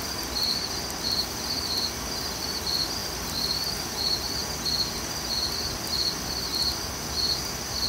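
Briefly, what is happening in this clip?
Crickets chirping in an even, unbroken rhythm, with a fainter steady insect trill above them. Beneath this, a wood campfire burns with a low hiss and a few faint crackles.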